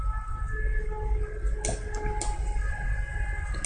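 A few sparse, sharp clicks from a computer keyboard and mouse, over a low steady background hum.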